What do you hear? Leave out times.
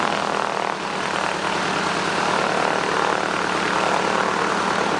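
de Havilland Canada Beaver's nine-cylinder Pratt & Whitney R-985 Wasp Junior radial engine and propeller running at taxi power.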